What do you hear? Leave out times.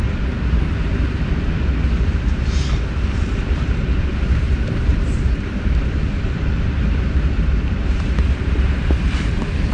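Steady low rumble of an ES2G "Lastochka" electric train running along the line, heard from inside the car, with a few brief high clicks now and then.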